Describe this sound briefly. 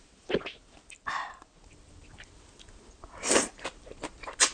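Close-miked eating.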